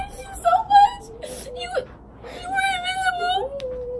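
A young girl whimpering and crying in high, wavering wails, after a short thump right at the start.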